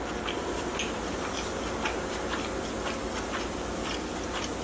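Close-miked chewing of a bite of chapati wrap, with faint, irregular mouth clicks and smacks.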